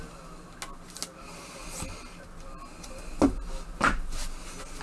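Trading cards in plastic sleeves being handled by gloved hands: faint rustling with a few light clicks and taps, the two loudest about three and a half and four seconds in.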